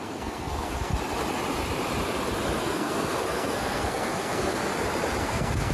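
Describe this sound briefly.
Pedernales River rushing through a narrow channel between limestone ledges.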